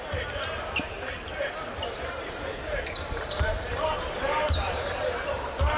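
A basketball dribbled on a hardwood court: a few low bounces, irregularly spaced, loudest near the end, with short sneaker squeaks over a steady murmur of voices in the arena.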